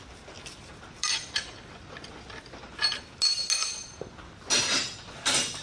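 Steel machining clamp parts (studs, step blocks, strap clamps and nuts) clinking and ringing as they are set on a cast-iron rotary table, a handful of separate sharp clinks, followed near the end by a few short rasping noises.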